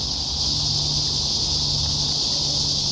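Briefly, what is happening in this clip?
A steady, high-pitched chorus of insects, unbroken throughout.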